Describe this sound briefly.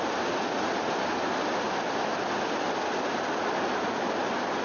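Swollen brown floodwater rushing through a river channel in a steady roar.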